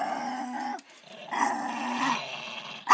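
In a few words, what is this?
dog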